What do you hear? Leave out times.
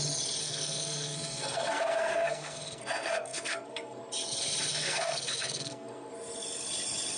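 Wood lathe running with a steady motor hum while a turning chisel cuts the spinning wooden table-leg blank, giving a hissing, scraping sound in several passes: a short one early.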